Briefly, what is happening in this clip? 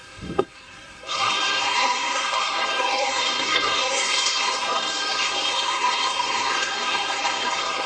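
Steam whistle of Nickel Plate Road 765, a 2-8-4 Berkshire steam locomotive, blown in one long, steady blast with several notes sounding together.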